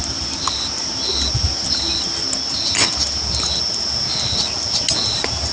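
Insects chirping: a steady high-pitched trill with a shorter chirp repeating a little under twice a second. A few faint clicks and small water sounds from hands handling the floating seedlings, the clearest about two and a half seconds in.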